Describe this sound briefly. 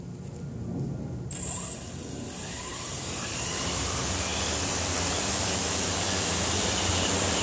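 Large home-built quadcopter with four 320 kV motors and 15-inch carbon fibre propellers spinning up and lifting off.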